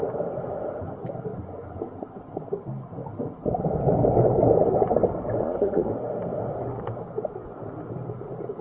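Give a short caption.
Scuba diver breathing through a regulator underwater.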